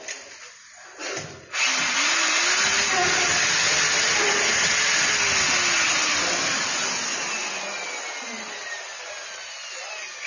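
Electric hand drill boring into the top of a window frame: after a few small clicks it starts about one and a half seconds in and runs steadily and loudly, its pitch wavering under load, then eases off and sags in pitch over the last few seconds.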